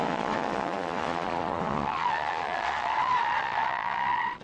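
A car brakes hard in an emergency stop, its tyres skidding on asphalt. A loud sliding noise turns, about two seconds in, into a wavering tyre squeal that holds steady and cuts off as the car comes to a stop near the end.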